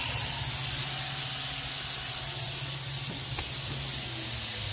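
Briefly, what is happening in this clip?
CNC-converted Grizzly G0704 mill cutting aluminium under a coolant spray, with a steady hiss from the spray over the low hum of its belt-driven, water-cooled 2.2 kW spindle.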